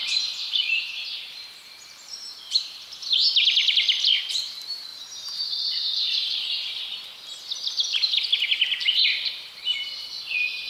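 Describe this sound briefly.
European greenfinch singing.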